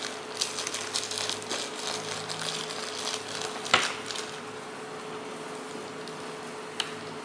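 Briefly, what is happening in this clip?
Small plastic clicks, taps and rustles as a rubber-band loom and its hook tool are handled and bands are stretched over the pegs.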